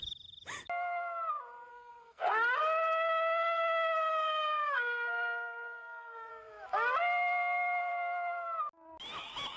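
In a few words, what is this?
dog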